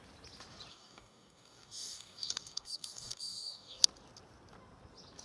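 Cats eating dry kibble from a clear plastic container: irregular crunching and small clicks against the plastic, busiest in the middle, with one sharp click about four seconds in. Small birds chirp briefly near the start and the end.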